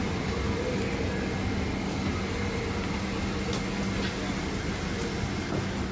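Steady hum and rush of an airliner cabin's air-conditioning, with two sharp clicks about three and a half and five and a half seconds in.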